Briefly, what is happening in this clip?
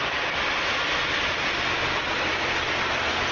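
Case Quadtrac 620 tracked tractor working under load: a steady engine drone with the dense clatter of its track undercarriage and the towed cultivator.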